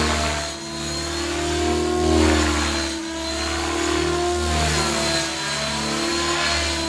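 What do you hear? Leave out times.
Align T-Rex 550 electric RC helicopter in flight, its motor and drive gears, a 112-tooth main gear and 12-tooth pinion, whining over the rotor hum. The whine's pitch wavers up and down and the loudness swells and fades as it flies past.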